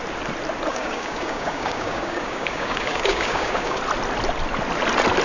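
River water running steadily. From about halfway through, louder splashing as legs in waders push through the shallow current.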